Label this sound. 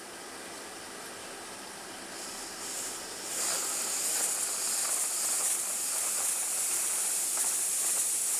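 liquid nitrogen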